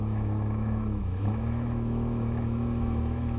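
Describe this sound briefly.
Jet ski engine running at speed, its pitch dropping and climbing again several times as the throttle is eased and opened, over the rush of water and spray against the hull.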